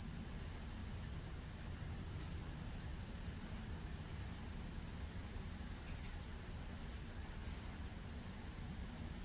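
Night insects trilling: one continuous, unbroken high-pitched trill, with a low rumble underneath.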